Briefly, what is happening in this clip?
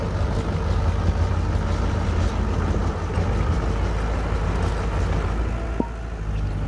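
Bulldozer's diesel engine running steadily, with scattered sharp clanks and knocks over it.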